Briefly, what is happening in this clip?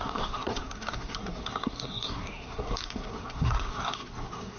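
Scattered clicks and scrapes of hands working a parked motor scooter's key switch and plastic panels, with a few louder sharp clicks.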